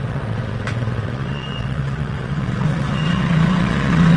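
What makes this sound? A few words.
vehicle engine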